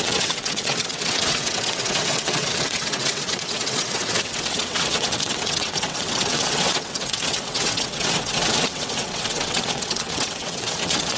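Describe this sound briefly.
Heavy rain and hail pelting a car's roof and glass, heard from inside the cabin: a dense, steady clatter of countless small hits.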